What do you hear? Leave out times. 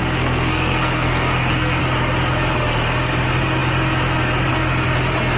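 Mahindra 415 DI tractor's four-cylinder diesel engine running steadily at an even speed, heard close up from the driver's seat.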